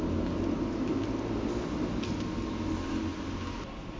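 Steady low rumble with no speech, the kind of mixed background noise picked up by a camera carried through a large store.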